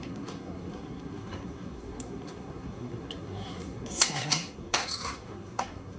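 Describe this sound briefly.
A spoon and fork clinking and scraping against a dinner plate as rice is scooped up.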